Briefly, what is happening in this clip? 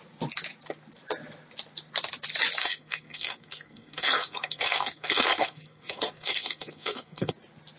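Thin clear plastic crinkling and rustling in short, irregular bursts as trading cards are handled and slipped into plastic sleeves and holders.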